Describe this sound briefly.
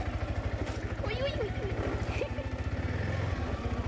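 A sport motorcycle's engine running at low speed as the bike is ridden slowly, with a steady, even low pulsing.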